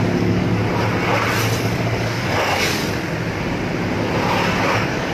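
Toyota Wigo being driven at a steady speed: a constant low engine drone under road and wind noise, which swells and falls every second or so.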